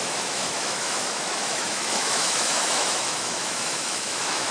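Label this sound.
ocean waves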